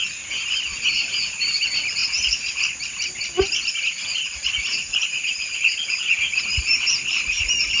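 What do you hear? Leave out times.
Dense evening chorus of small animals calling: a steady, high-pitched, rapidly pulsing din.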